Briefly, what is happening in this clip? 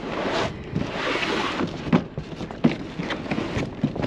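Paint cans and buckets being handled and set down in a cargo van: a string of sharp knocks and clanks.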